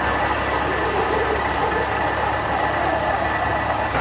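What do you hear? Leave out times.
Veneer-making machinery running steadily: a rotary veneer peeling lathe and its drive motor make a constant low drone with mechanical clatter on top.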